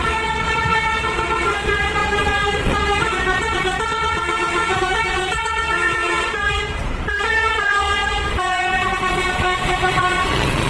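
Basuri multi-tone telolet horn on an STJ Draka coach playing a tune, its notes stepping up and down. About ten seconds in it stops, leaving the coach's engine and road noise.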